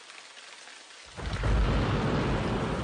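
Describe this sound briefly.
Rain and thunder: a steady hiss of rain.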